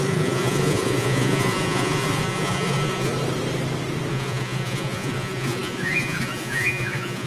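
A motor vehicle's engine running steadily, a low hum that eases off a little near the end. Two short high chirps come about six and six and a half seconds in.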